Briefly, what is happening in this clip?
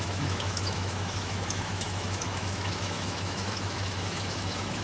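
Sago (sabudana) vadas deep-frying in a kadai of hot fat, a steady bubbling sizzle, with a low steady hum underneath and a few faint clicks.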